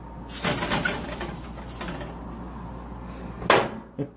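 A spatula is set down on an enamel electric stovetop with one sharp clack near the end, followed by a few small clicks. A longer rasping kitchen-handling noise comes about half a second in.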